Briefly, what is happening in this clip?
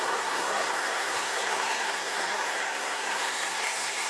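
Electric ducted fan running on a thrust test stand, blowing through its ducting and turning-vane nozzles.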